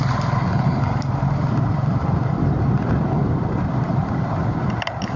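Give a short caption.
Steady city road traffic heard from a moving bike: motor vehicle engines and tyre noise running continuously.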